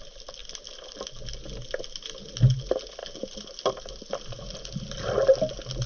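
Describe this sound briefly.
Underwater sound as picked up by a camera in a housing: a low rumble of moving water with scattered clicks and knocks.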